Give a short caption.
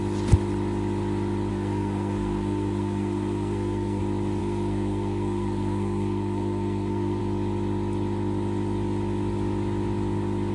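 Steady electrical hum made of several constant tones.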